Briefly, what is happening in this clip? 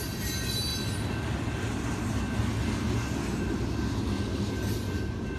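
Freight cars of a manifest train rolling steadily past: a constant low rumble of steel wheels on rail with clickety-clack, a steady high tone throughout, and a few brief high-pitched squeals or clanks scattered through.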